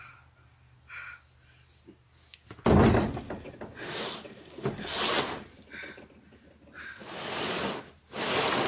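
A hay bale dropped onto a pickup truck's plastic bed liner with one loud thump about three seconds in. It is then shoved and scraped across the bed in several rustling pushes.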